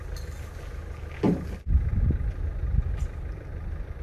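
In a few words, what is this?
background noise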